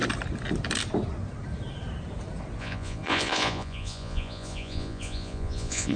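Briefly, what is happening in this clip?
Hand tools and loose screws clinking and clicking against metal while the saw's handle screws are undone: scattered small clicks with about five sharp, brief metallic clinks.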